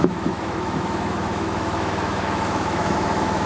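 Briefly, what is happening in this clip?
An engine running steadily throughout, with scattered clunks and knocks as a heavy truck dual wheel and tire are worked off the hub and handled.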